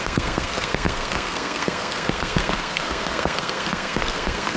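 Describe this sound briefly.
Steady rain, with many sharp taps of single drops through the hiss.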